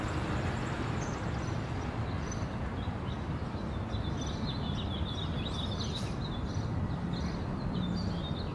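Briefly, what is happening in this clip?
Outdoor ambience.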